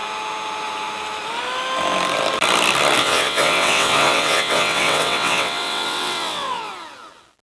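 Philips electric hand mixer running, its beaters mixing yogurt into creamed butter in a glass bowl. The motor whine steps up in pitch twice, about one and a half and two and a half seconds in, as the speed is raised, then winds down and stops near the end.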